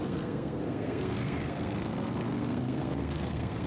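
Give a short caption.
Motorcycles, among them a sport bike and a cruiser, riding past one after another, engines running and revving, the sound swelling and fading as each goes by.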